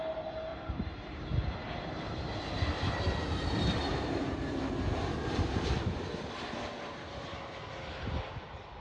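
A British Airways Airbus A320-family airliner passes low overhead on final approach. Its jet engine noise swells to a peak mid-way and then fades as it moves away, with a whine that falls slowly in pitch.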